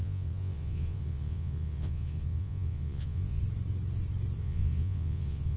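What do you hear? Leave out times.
Cessna 205 Super Skywagon's single six-cylinder piston engine and propeller running at low power as the plane rolls along the runway.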